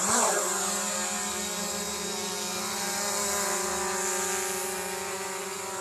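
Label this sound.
drone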